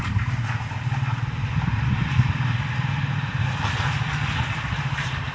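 An engine running steadily, with water swishing and splashing as clothes are worked by hand in a basin of soapy water.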